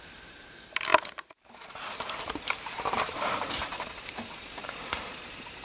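Crunching and crackling in dry snow and brush, with scattered sharp clicks. The sound drops out briefly about a second in.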